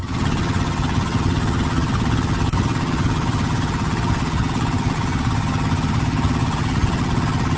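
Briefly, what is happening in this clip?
Engine of a motorised wooden river boat running steadily underway, a dense low drone with evenly spaced harmonics.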